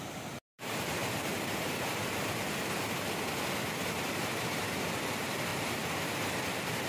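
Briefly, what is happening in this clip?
Steady rush of a flowing mountain river.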